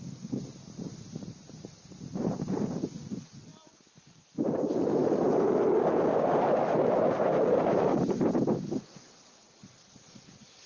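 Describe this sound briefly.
Skis sliding and scraping over snow, with wind rushing on the microphone of a camera carried by a moving skier.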